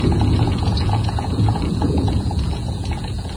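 Rain pattering in small, irregular drops against a low rumble of thunder that fades slowly over a few seconds.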